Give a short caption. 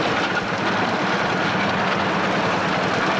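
10¼-inch gauge miniature railway train running steadily, heard from aboard: wheels clattering and rattling over the track with a continuous running rumble.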